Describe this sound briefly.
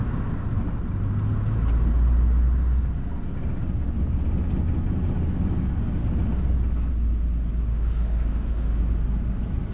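Scania truck's diesel engine running, heard from inside the cab while driving on the highway: a steady low drone with road noise, its lowest pitch shifting a few times as the engine load changes.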